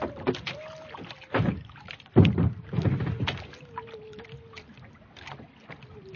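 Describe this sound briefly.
Sounds of a small fishing boat on the water: water sloshing against the hull and scattered knocks and clatter.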